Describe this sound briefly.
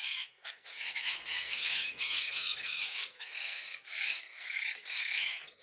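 A group of monk parakeets (quaker parrots) calling without let-up, a dense, high-pitched chatter of squawks and screeches with only a few brief breaks.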